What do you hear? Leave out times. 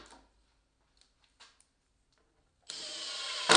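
Cordless driver running screws into glued plywood layers, back into their old holes, to draw the epoxied transom laminations together. There are three runs, each building up and ending in short loud bursts.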